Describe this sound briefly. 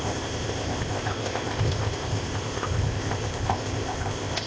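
A pot of dal (lentil stew with sausage) boiling on a gas stove: steady bubbling with small scattered pops, over a low steady hum.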